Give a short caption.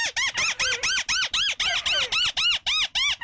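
White-browed crake calls played as a bird-lure recording.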